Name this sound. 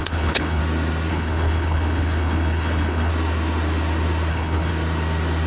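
CNC machining center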